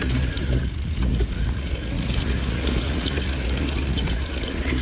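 Mountain bike rolling down a dirt singletrack: a steady rumble of the tyres on the dirt mixed with wind on the microphone, with scattered clicks and rattles from the bike.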